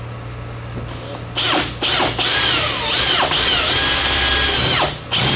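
Cordless drill with a 5/8-inch spade bit boring through the plastic wall of a gas can. About one and a half seconds in come a few short blips of the trigger, then a longer run with the motor whine dipping and rising under load. It stops briefly near the end and runs again.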